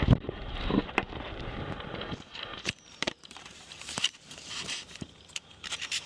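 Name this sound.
rustling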